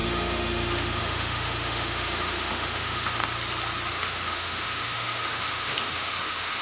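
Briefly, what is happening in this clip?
Steady rain.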